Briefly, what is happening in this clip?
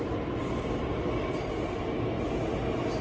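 New York City subway train running at a station: a steady rumble of wheels and motors, with whining tones that slowly rise and fall.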